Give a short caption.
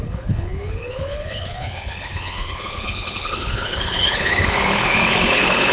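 Electric RC helicopter, a Blade Fusion 480 stretched to 550, spooling up.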